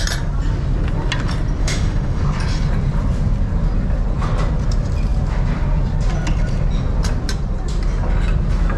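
Buffet dining-room clatter aboard a ferry: metal serving tongs and dishes clicking and clinking at irregular moments over the ship's steady low rumble.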